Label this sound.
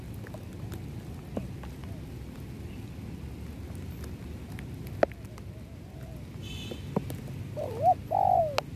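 dove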